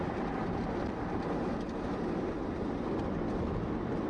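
Steady road and wind noise inside a vehicle's cabin while it drives at highway speed: an even rumble of tyres on pavement.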